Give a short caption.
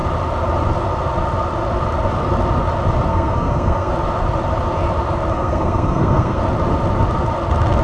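Wind rushing over the microphone and tyre noise of a road bike riding at speed on tarmac, with a steady hum throughout.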